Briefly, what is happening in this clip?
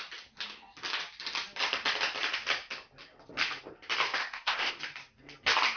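Plastic water bottle crinkling and crackling in irregular bursts as a dog bites and paws at it.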